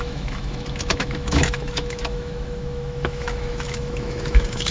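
Keys jangling, a run of small irregular metallic clinks and clicks over a faint steady whine.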